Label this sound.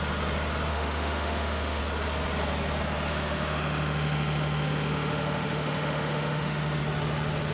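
diesel generator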